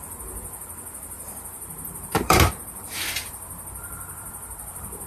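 A yellow metal pot is set down on a metal tray with one sharp knock about two seconds in, followed by a short scrape. Crickets chirp steadily behind.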